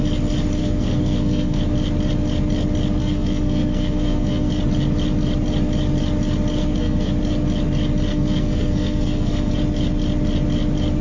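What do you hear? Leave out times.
Heavy mobile crane's diesel engine running steadily during a lift, a loud even drone with a constant hum.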